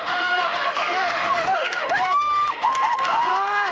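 Crowd of spectators shouting and cheering a long touchdown run, many voices overlapping, with one long held yell starting about halfway through.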